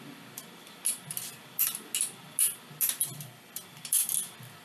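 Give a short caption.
Click-type torque wrench ratcheting in quick, irregular runs of sharp clicks, with pauses, as the small-block Chevy's main bearing cap bolts are run down and torqued in steps.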